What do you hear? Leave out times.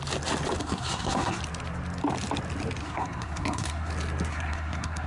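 Plastic bottles and cardboard packaging knocking, clicking and rustling as a gloved hand sorts through a cardboard box of toiletries.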